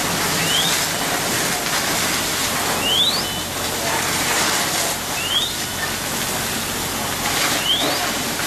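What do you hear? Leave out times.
Loud steady rushing of a large junk-yard fire with hose streams playing on it, over a low steady hum.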